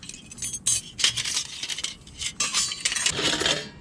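Thin metal panels of a Kampmate folding wood-burning camp stove clinking and scraping against each other as they are slotted together, a run of sharp clinks with a few longer scrapes.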